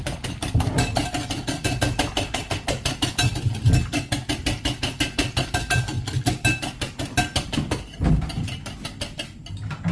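Wire balloon whisk beating eggs and sugar in a ceramic bowl, its wires clicking against the bowl quickly and evenly, about six strokes a second. The beating stops about nine and a half seconds in, followed by a few separate knocks.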